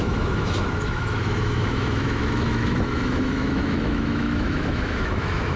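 Motorcycle riding along a highway: steady engine hum under loud, even wind and road noise on the microphone.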